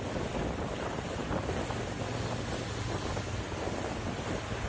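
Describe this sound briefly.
Strong wind buffeting the microphone and choppy water rushing past a moving boat.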